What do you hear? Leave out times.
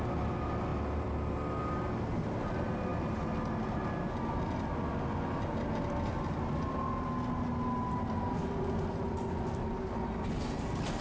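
Cummins ISCe diesel engine and Voith D851.3E automatic gearbox of a Transbus ALX400/Trident double-decker bus, heard from inside the saloon while under way. A whine slowly rises and falls in pitch over a steady drive noise.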